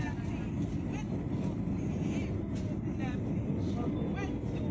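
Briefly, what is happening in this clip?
Airbus A320-family airliner's jet engines at takeoff thrust, heard inside the cabin as a loud, steady rumble.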